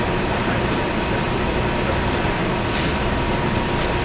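Steady low rumble and hiss of room background noise with a faint constant hum, and a faint tick about three seconds in.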